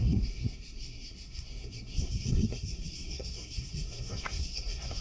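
A chorus of cicadas in the pines, a steady high pulsing buzz. There are low rumbles on the microphone just at the start and again about two and a half seconds in.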